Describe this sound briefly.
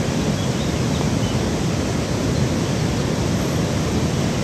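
Steady wind noise on the microphone, with a few faint bird chirps.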